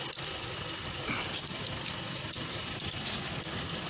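Scattered light clicks and taps from people eating with their hands around bowls and an aluminium pot, over a steady high-pitched background drone.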